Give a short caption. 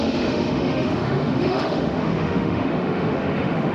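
Sukhoi Su-30MKM fighter's twin turbofan jet engines running at high power through a low display pass and climb-away, a loud, steady jet noise.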